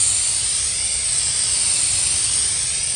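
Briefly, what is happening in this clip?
Aerosol can of spray-on rubber coating spraying in long steady hisses.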